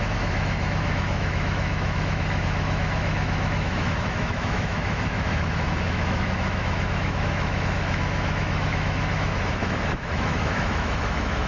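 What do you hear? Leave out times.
Running noise of a 1999 GMC 3500 pickup with a 6.5 turbo diesel, heard from under the truck by the rear axle: a loud, steady low drone from engine and drivetrain over tyre and road noise. The drone shifts in pitch a few times.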